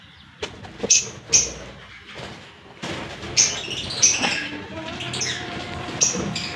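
Lovebirds chirping: two sharp high chirps about half a second in, then a run of short chirps from about halfway on.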